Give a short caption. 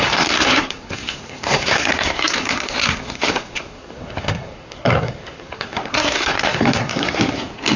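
Clear plastic zip-top bag crinkling and rustling in irregular bursts as it is handled and filled with sliced vegetables.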